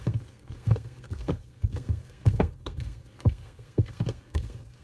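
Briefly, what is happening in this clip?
Wooden spoon beating thick teff and barley flour batter in a plastic tub.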